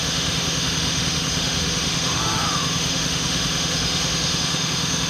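A 1991 Lexus LS400's 4.0-litre V8 idling steadily while it warms up after a timing belt and front seal replacement.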